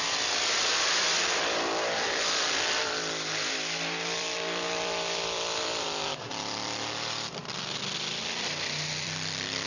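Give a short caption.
Pickup truck doing a burnout: its engine revs up and drops back again and again, over the hiss of spinning rear tyres.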